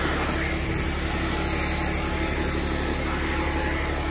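Tractor engine running steadily, with a steady broad hiss over it.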